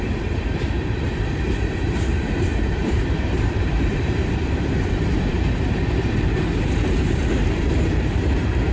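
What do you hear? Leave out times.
Loaded Herzog ballast hopper cars rolling past at close range: a steady rumble of steel wheels on the rails.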